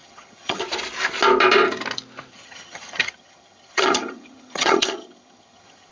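A clatter of knocks and clinks in two bursts, a dense cluster early and then three separate strikes, some leaving a brief low ringing.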